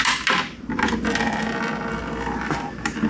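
Transmission fluid pouring from a torque converter into a plastic bucket, a steady stream from about half a second in, after a couple of knocks as the converter is handled and tipped.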